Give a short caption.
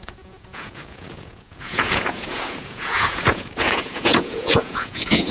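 Pages of a paperback textbook being leafed through and handled close to a clip-on microphone: a string of short paper rustles and sharp snaps.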